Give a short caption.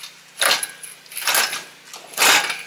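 Red hydraulic engine hoist being pumped while it lifts an engine and gearbox out of a car.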